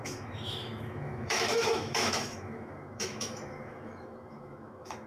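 Metal kitchen tongs and a steel wok clattering while noodles are served onto plates: a click at the start, a loud cluster of clinks and scrapes about one and a half seconds in, then a few single lighter clicks.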